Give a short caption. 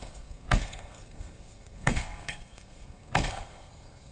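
Axe chopping into a standing pine trunk, cutting a notch near its base.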